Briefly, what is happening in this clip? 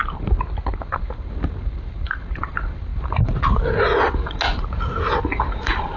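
Close-up mouth sounds of someone eating an ice cream bar: wet lip smacks, sucking and chewing, with many small clicks.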